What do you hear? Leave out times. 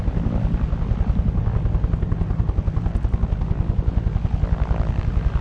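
Helicopter rotors turning: the blades beat in a fast, even rhythm over a steady low engine drone.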